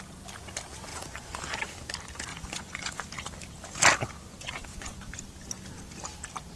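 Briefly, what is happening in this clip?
Dogs eating dry kibble from a metal bowl: irregular crunching and clicking throughout.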